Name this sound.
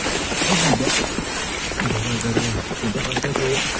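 footsteps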